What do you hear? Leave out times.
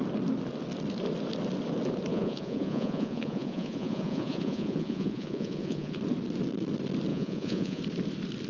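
Heavy rain pouring onto bare earth and dry grass, with thunder rumbling in the storm.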